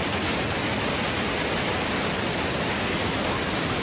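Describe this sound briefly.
Waterfall cascading down rock faces: a loud, steady rush of falling water.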